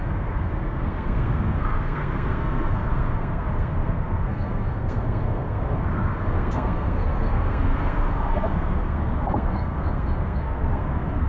Huntebrücke, Oldenburg, Deutschland - sidewalk below lane
a sidewalk just below the driving surface of the Autobahn allows pedestrians to cross the river Hunte. The sound of passing-by cars at high speed dominates the soundscape.
(Sony PCM D50, Primo EM172)
Oldenburg, Germany, February 2016